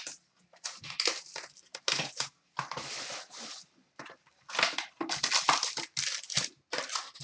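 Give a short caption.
Upper Deck Artifacts hockey card box being unwrapped and opened by hand: its plastic wrapper tears and crinkles, the cardboard lid is lifted and the foil packs are pulled out, in short irregular bursts of crackling.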